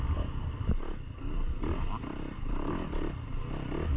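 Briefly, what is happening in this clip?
Dirt bike engine running on a trail ride, its revs rising and falling as the rider works the throttle through the gears, with heavy wind rumble on the bike-mounted microphone.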